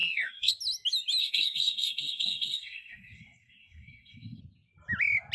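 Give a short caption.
Oriental magpie-robin (kacer) singing in about five loud bursts of rapid whistled phrases and trills.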